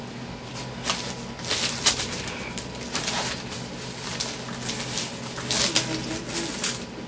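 Cardboard rustling, scraping and crinkling in short irregular bouts as a tall cardboard box is handled and pulled open at its top end, over a steady low hum.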